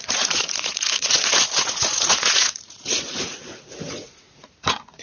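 Crinkling and rustling as a DVD case is picked up and handled: dense crackling for about three seconds, then quieter handling noise and a single sharp click near the end.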